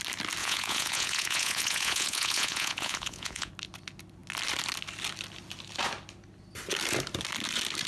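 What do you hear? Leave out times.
Crinkly plastic packaging being handled, crackling and rustling almost continuously.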